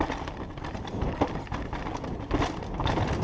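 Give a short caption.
A Scott Gambler downhill mountain bike ridden fast down a rough dirt trail, heard from a helmet-mounted camera: a continuous rush of tyre and wind noise that swells and eases with speed, broken by many sharp knocks and clatters as the bike hits roots and rocks.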